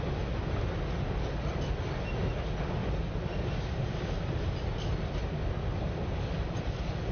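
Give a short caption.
Freight cars rolling steadily across a steel girder railroad bridge: a continuous heavy rumble with wheels clicking over rail joints throughout.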